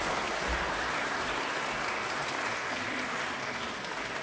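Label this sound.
audience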